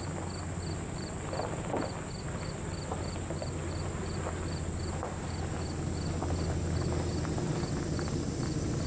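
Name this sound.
pickup truck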